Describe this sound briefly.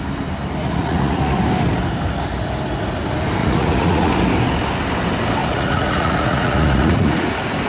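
Doosan D140S-7 diesel forklift engine running while the forklift drives.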